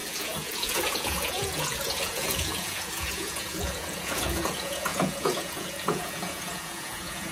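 Water running steadily into a bathtub and splashing as a wet dog is rinsed in it.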